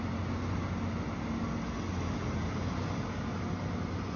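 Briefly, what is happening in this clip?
Terex RH170 mining front shovel running under load as it swings and digs: a steady, deep engine drone.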